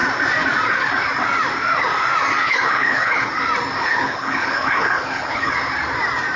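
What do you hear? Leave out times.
Pantanal wildlife soundscape.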